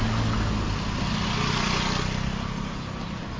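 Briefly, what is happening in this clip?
Road traffic.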